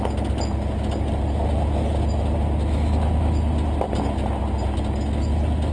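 Jeep Honcho pickup's engine running with a steady low drone as the truck climbs a steep, loose-rock trail, with body and gravel rattles and a single sharper knock about three and a half seconds in.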